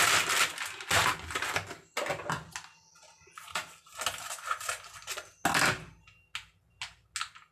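A plastic food packet crinkling and tearing as it is handled and opened, in rustling bursts, with a string of short crackles near the end.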